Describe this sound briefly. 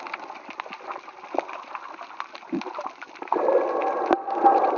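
Muffled water gurgling and sloshing around a camera held underwater, with scattered small clicks.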